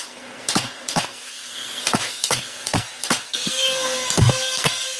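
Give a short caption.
Woodworking power tool's motor running with a steady whine after a burst of cutting noise.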